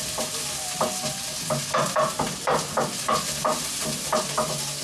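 Diced onion sizzling in hot oil in a wok while a wooden spatula stirs it, scraping and knocking against the pan. The strokes are sparse at first and come about three a second from about one and a half seconds in. The onion is being softened in the oil.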